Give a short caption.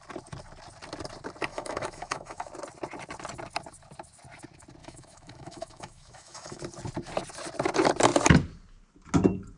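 Plastic interior trim panel of a Honda Fit being handled and pressed back into place.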